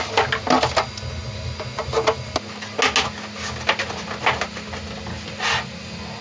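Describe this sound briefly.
Scattered sharp clicks and taps of small screws and 3D-printed plastic parts being handled and fitted at a workbench, spaced irregularly.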